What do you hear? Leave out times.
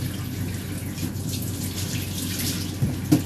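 Water running steadily from a tap into a sink, with a few short knocks and clinks.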